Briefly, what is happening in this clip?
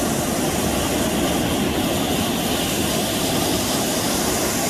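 Ocean surf breaking and washing up a sandy beach: a steady rushing that swells and eases.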